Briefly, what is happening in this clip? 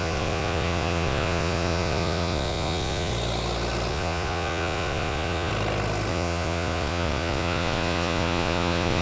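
Sonalika MM-35 tractor's diesel engine running steadily under load while pulling a disc harrow through ploughed soil.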